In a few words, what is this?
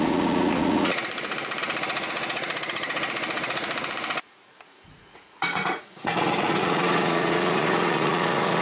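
air tool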